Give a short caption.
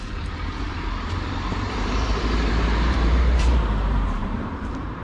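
A motor vehicle driving past close by.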